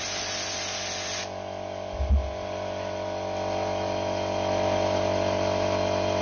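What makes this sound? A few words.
air blow gun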